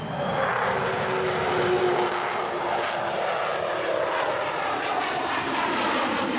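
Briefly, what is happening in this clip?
Avro Vulcan bomber's four Rolls-Royce Olympus turbojets: a rising whine as it comes in.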